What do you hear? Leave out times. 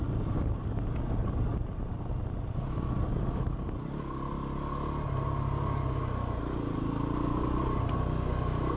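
Dirt bike engine running steadily under load on a trail ride, its pitch rising and falling as the throttle is worked.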